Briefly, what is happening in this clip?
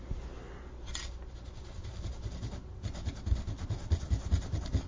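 Quick scratchy rubbing and scrubbing on a graphics card's circuit board, cleaning flux residue off the freshly tinned memory-chip pads.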